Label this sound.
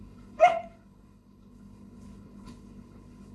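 dog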